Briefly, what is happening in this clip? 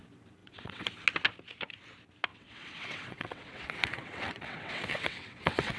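Fingers picking and rubbing at the paper edge of a Netflix DVD mailer envelope, close to the microphone.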